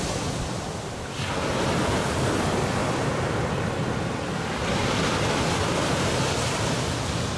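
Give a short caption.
Ocean surf.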